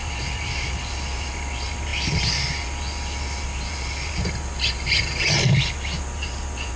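Brushless electric motor of a Carisma GT24B 1/24-scale RC car whining in short bursts as it is driven around. The loudest burst comes about five seconds in, over a steady low room hum.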